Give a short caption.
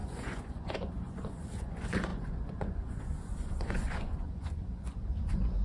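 Pumpkin bread dough being kneaded by hand on a pastry mat: soft squishes and slaps of the dough against the mat, coming at irregular intervals.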